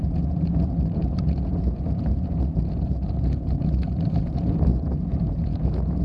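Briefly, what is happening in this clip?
Bicycle riding over a dirt and gravel trail, heard through a handlebar-mounted camera: a steady rumble of tyres and frame vibration with a constant low hum.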